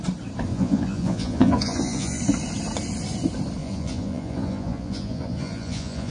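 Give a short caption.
GWR Small Prairie 2-6-2 tank steam locomotive moving slowly past with steam hissing from around its cylinders.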